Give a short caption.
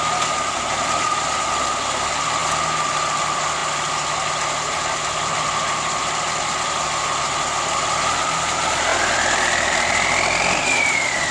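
M35 deuce-and-a-half army truck engine idling with a steady high whine.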